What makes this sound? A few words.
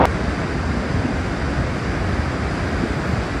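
ocean surf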